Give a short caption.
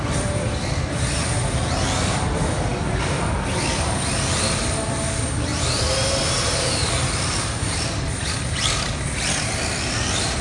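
Electric motors of 1/10 scale RC drift cars whining, the pitch rising and falling again and again as the cars throttle up and ease off through their drifts.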